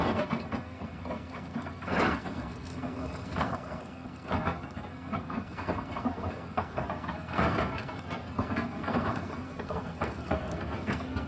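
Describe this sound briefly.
Excavator diesel engine running steadily under a dense run of heavy knocks and clanks as it digs.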